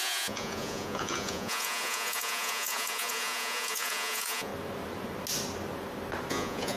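Scattered light clicks and taps of a circuit board and small tools being handled on a workbench, the sharpest about four and five seconds in.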